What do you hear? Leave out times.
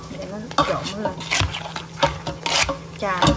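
A white pestle pounding and pressing shredded green papaya and salted crab in a stainless steel bowl, used in place of a mortar, while a spoon tosses the salad: irregular knocks and clinks against the metal bowl with wet mashing between them.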